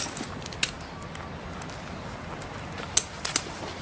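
A few short, sharp clicks and knocks with light rustling over a faint steady hiss: the handling noises of a person moving about and bending to dress. One click comes at the start, another just under a second in, and three come close together near the end.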